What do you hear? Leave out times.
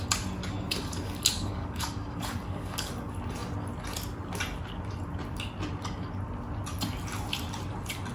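Close-miked eating by two people using their hands: many short wet clicks of chewing and lip-smacking, with fingers squishing saucy rice and chicken, over a low steady hum.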